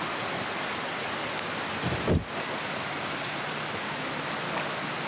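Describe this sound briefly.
Steady hiss of rushing water from a rocky stream and waterfall.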